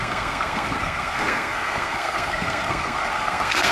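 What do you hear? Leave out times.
Steady rush of water pouring out of a culvert below a concrete spillway, with two louder noisy surges.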